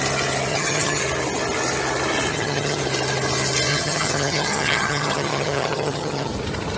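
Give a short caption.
Small two-bladed light helicopter running at takeoff power at close range, its engine and rotor a loud, steady noise with a strong low hum underneath.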